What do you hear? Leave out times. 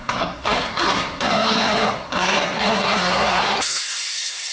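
Corded electric drill turning a hole saw through sheet metal: the motor whines in spurts as the trigger is worked, with the saw teeth grinding against the metal.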